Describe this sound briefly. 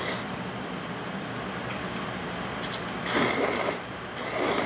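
Noodles being slurped in several short, loud bursts, over a steady background hiss.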